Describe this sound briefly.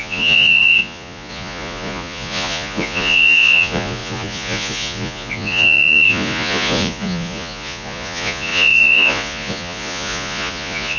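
A wild animal calling.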